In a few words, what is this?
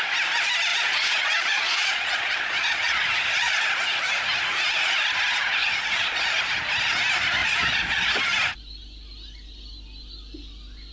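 animal calls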